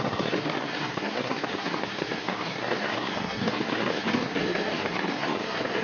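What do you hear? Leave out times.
Heavy rain falling steadily: a loud, even hiss of countless drops striking surfaces, with no let-up.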